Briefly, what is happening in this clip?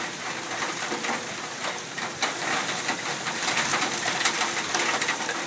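Outdoor tornado warning siren wailing faintly under the steady noise of rain and wind gusting on the microphone.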